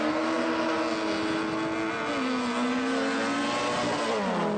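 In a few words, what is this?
race car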